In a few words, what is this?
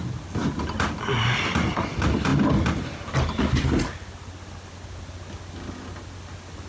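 handling noise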